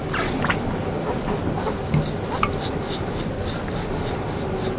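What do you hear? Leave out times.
Toothbrush scrubbing a hedgehog's quills in shallow sink water.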